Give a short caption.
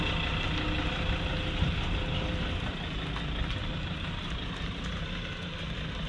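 A motor vehicle's engine running steadily: a low, even rumble with a hiss over it.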